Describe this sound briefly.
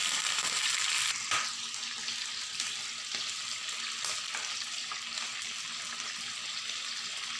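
Strips of marinated beef tapa sizzling as they fry in oil in a pan, with scattered clicks of metal tongs on the pan.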